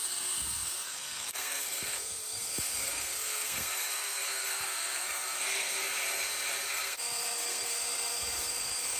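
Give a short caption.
Electric angle grinder with a flap disc running against steel weld seams, its motor pitch dipping and recovering as it bites, grinding the welds on repair patches flush.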